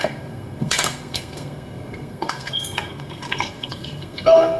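Light clicks and taps of a plastic juice bottle and a plastic cup being handled as juice is poured, with a short, louder sound near the end.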